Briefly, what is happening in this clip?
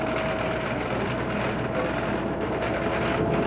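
Ikarus 280 bus heard from inside the cabin while driving: the diesel engine and running noise carry on steadily.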